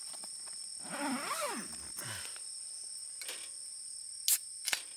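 Crickets chirring steadily at two high pitches. About a second in, a man lets out a drawn-out vocal sound that rises and then falls. Two sharp clicks come near the end.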